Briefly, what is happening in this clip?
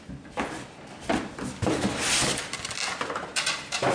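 Cardboard box being opened by hand: flaps and packaging rustling and scraping in irregular bursts.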